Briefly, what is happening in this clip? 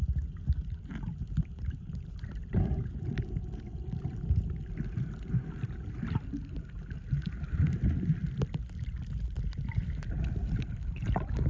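Muffled underwater sound over a coral reef.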